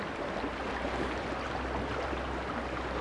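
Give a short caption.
Shallow creek water rippling steadily over riffles, with the electric motor and air propeller of a remote-control swamp boat humming faintly in and out, its pitch shifting as the throttle changes.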